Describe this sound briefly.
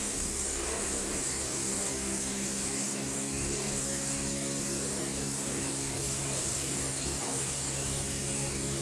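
Plastic film washing and crushing line running: a steady machinery din of several motor hums under a high hiss.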